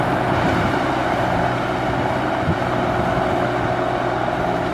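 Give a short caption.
Kubota M6040SU tractor's four-cylinder diesel engine running steadily under load while it pulls a rotary tiller through wet paddy mud.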